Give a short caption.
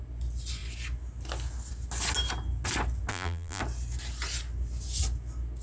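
A sheet of drawing paper handled and laid back down on a cardboard drawing board.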